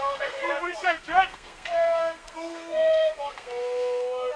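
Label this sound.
voices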